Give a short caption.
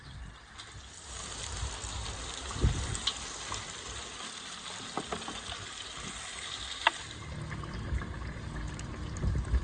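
Marinated rabbit pieces sizzling in hot oil in a cast-iron kazan over a wood fire.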